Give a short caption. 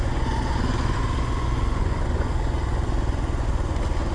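Single-cylinder four-stroke mini motorcycle engine running steadily on the move, with heavy low rumble.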